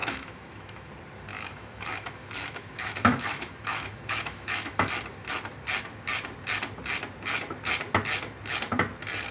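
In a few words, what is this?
ratchet wrench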